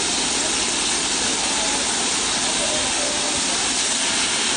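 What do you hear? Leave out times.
Steam locomotive blowing off steam through its safety valves: a loud, steady roaring hiss that doesn't let up.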